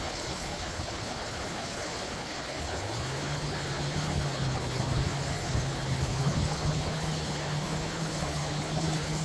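Shallow creek rushing and splashing over rocks, a steady loud rush of water. About three seconds in, a steady low hum like a distant motor joins it and holds.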